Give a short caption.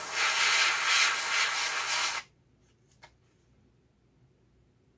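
Airbrush spraying paint in two bursts of hiss.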